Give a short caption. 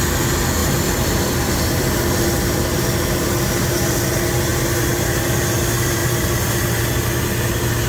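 Bizon Rekord Z058 combine harvester at work: its six-cylinder SW-680 diesel engine and threshing machinery running steadily under load, with a constant low hum.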